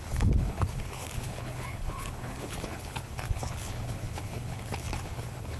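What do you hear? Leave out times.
Horses walking in single file, their hooves clopping on a grass and dirt track, under a steady low rumble.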